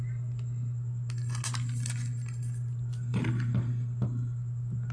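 Hands handling a new smartphone and its packaging: plastic and paper crinkling and rustling, with a couple of sharp clicks, over a steady low hum.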